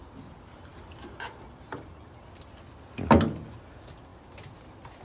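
Handling noises while cleaning fish on a cutting board: a few faint clicks and one sharp knock about three seconds in.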